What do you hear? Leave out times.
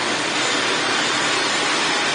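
Steady loud rushing noise that does not change, with a faint low hum beneath it.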